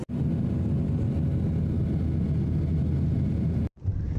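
Loud, steady jet engine noise from a Boeing 737 airliner: a deep rumble with a hiss over it. It cuts off abruptly near the end, giving way briefly to a car's engine hum.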